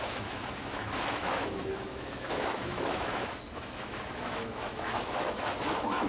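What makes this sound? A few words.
speech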